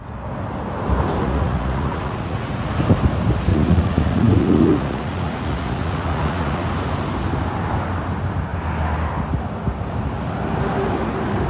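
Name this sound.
ocean waves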